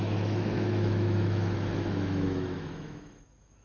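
An SUV driving by on a road: a steady engine hum with tyre and road noise, growing louder to about a second in, then fading away before the end.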